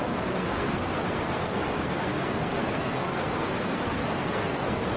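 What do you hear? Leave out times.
A low river waterfall pouring over rocks, a steady, even rush of water.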